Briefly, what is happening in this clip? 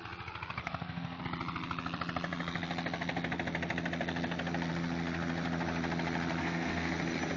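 Helicopter approaching and coming in low to land, its rotor blades chopping rapidly over a steady engine drone, growing steadily louder as it nears.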